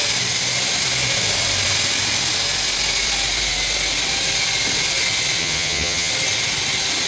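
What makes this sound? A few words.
power tool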